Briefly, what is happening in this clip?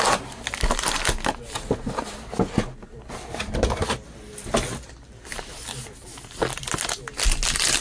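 A 2019 Panini Certified football hobby box being opened and its foil card packs handled.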